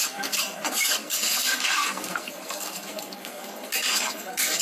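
A spatula stirring watery curry in an aluminium pressure cooker pot: the liquid sloshes, and the spatula scrapes and knocks against the pot's metal side several times.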